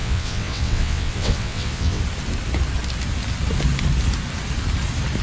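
Torrential rain pouring steadily, with a deep low rumble underneath and scattered sharp drop hits.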